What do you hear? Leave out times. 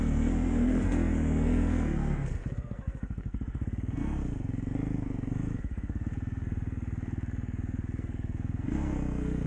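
KTM dirt bike engine running at low speed on a rocky trail.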